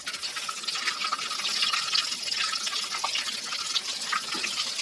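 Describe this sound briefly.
Battered dage fritters deep-frying in hot oil in a wok.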